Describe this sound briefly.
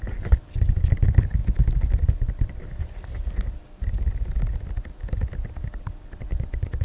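Fingers squeezing and rubbing a silicone pimple-popping toy pressed close to a microphone.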